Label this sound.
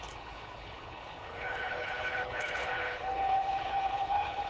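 steam whistle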